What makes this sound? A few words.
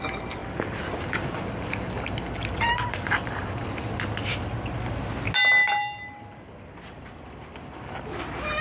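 cat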